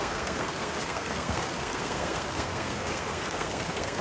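Open-water swimmers' freestyle strokes splashing close by as a pack rounds a buoy: a steady, dense splashing of water.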